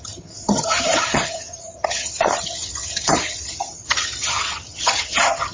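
A hoe chopping and turning thick wet brick-making mud of clay and soil, with squelches as bare feet step into it: irregular wet scrapes and soft knocks, roughly one every half second to a second.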